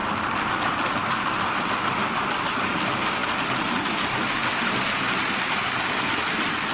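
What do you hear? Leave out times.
Märklin H0 model freight wagons rolling past on metal M-track: a steady rattling rumble of wheels on the rails.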